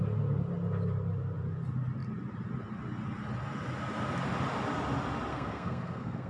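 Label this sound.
motor vehicle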